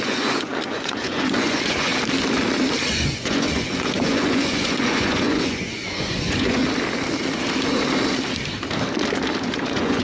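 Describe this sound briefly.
Mountain bike descending a dirt trail at speed: a steady rush of tyre and wind noise, with irregular knocks and rattles from the bike over rough ground.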